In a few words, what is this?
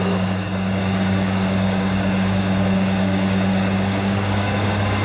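vacuum cleaner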